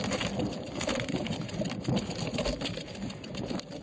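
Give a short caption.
Road bike rolling very slowly over a rough gravel and stone track: tyres crunching on loose stones.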